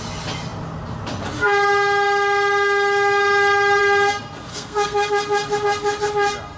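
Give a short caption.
Train running with a steady rumble heard from the driver's cab.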